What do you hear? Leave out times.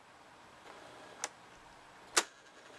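Sony TC-200 reel-to-reel tape deck's motor and drive running steadily.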